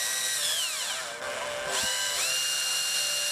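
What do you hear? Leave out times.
Electric drill running at speed, its bit boring through a metal mounting plate into a car body panel, with a steady high whine.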